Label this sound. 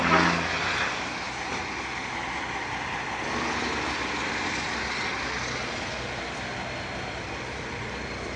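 truck engine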